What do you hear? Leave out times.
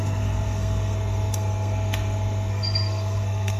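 Steady low electrical hum.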